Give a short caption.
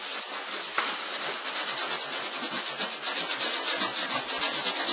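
A cloth carrying cleaning cream is rubbed briskly back and forth over the velvety leather of a Lancel handbag, making a dry, scratchy rubbing in quick repeated strokes.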